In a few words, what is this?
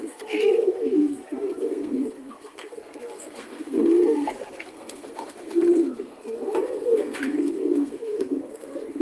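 pigeon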